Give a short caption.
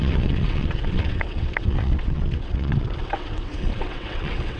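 Wind buffeting the microphone of a rider-mounted camera on a moving mountain bike, with the tyres running over a dirt trail and frequent small rattles and clicks from the bike over bumps.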